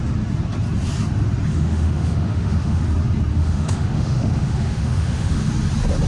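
Steady low rumble of a ride inside a cable car gondola, with a single sharp click about four seconds in.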